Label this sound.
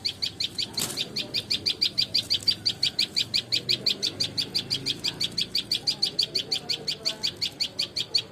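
chirping animal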